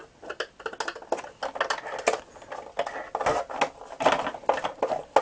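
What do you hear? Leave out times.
Hand screwdriver turning small screws into the plastic underside of a toy armoured vehicle.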